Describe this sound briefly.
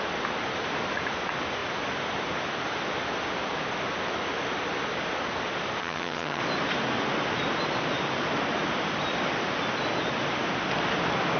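Riverside stream flowing: a steady rush of water.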